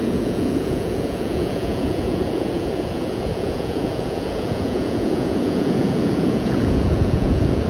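Ocean surf and the wash of a wave running up the sand over bare feet, with wind noise on the microphone, growing louder near the end.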